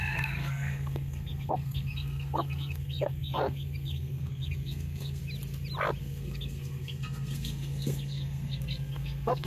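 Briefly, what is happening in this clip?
A Hmong hen and her chicks making short clucks and peeps throughout.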